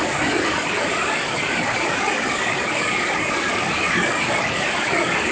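Steady rain falling on dense broad-leaved garden foliage, an even hiss with no break.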